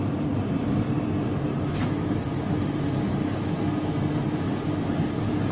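AEG Lavatherm tumble dryer running mid-cycle: a steady hum and rumble from the turning drum and fan, with a light click about one and a half seconds in.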